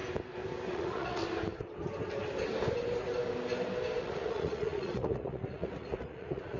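A steady mechanical hum with two held pitches over a low rumble, crossed by irregular light knocks of footsteps on wooden dock boards.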